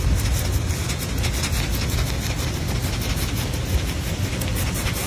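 Aardvark feeding on mealworms from a wooden board, its snout snuffling and rubbing on the wood with a rapid run of fine clicks as it licks them up.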